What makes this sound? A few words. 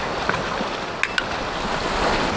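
firewood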